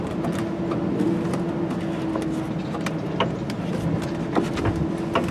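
Scattered light clicks and taps from hands fitting a bolt and handling plastic sheeting inside a pickup truck's door, over a faint steady hum.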